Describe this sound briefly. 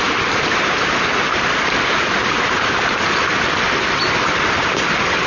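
Small woodland stream running over rocks.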